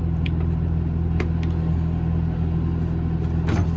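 Paper leaflets handled and shuffled, giving a few faint crinkles, the loudest near the end, over a steady low machine hum.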